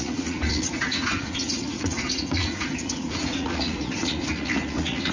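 Gram-flour dough for fafda being kneaded by hand in a plastic bowl: irregular wet squelches and slaps as the fist presses and turns the dough, over a steady low background rumble.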